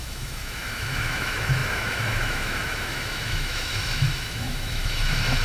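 Small waves of a calm sea washing onto the shore, with wind rumbling on the microphone. The hiss of the wash builds about half a second in and holds.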